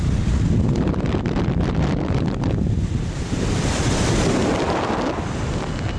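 Loud wind rushing over the microphone of a paraglider in flight during steep banking turns, easing off near the end. As it drops, a flight variometer starts sounding short, repeated high beeps.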